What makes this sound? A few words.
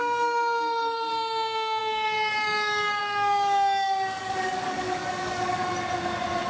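siren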